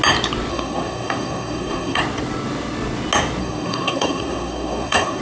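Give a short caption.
Metal fork clinking and tapping against a plate, about eight sharp separate clicks.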